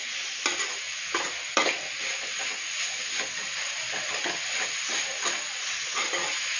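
Shredded vegetables sizzling as they are sautéed in a metal pan on a high flame, with a metal spatula scraping and knocking against the pan several times as it stirs.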